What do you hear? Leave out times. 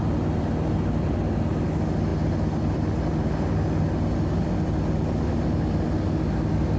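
Light aircraft's engine and propeller droning steadily, heard from inside the cabin along with wind noise, loud enough to drown out speech.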